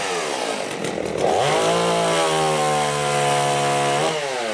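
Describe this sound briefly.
Holzfforma G388 two-stroke chainsaw (a Stihl MS380 clone) revving and cutting through a small maple trunk, its pitch dropping as the chain loads in the wood and climbing again when the throttle is blipped between cuts, several times over.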